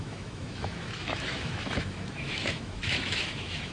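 Rustling and light crackling of a heap of pulled-up bean vines and leaves being handled, in soft irregular bursts with a few faint clicks.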